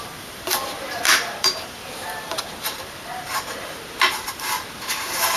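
Sharp clicks and snaps from a JL Audio 12W7 subwoofer's metal trim ring being pried and worked loose by hand. There are a handful of clicks, the loudest about a second in, and a rustle of handling builds near the end.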